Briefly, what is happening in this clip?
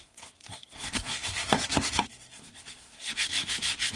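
Metal compressor parts clattering into an aluminium tray.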